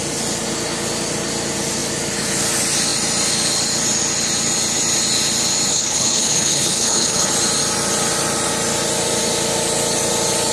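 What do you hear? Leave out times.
Shop vac motor running steadily with a whine and suction hiss, drawing dirty water from a car's cloth seat up through a clear hand extractor nozzle.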